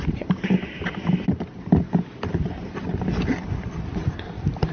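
Handling noise from a phone camera being moved and set on a tripod: irregular knocks, bumps and clicks, with fabric rubbing against the microphone.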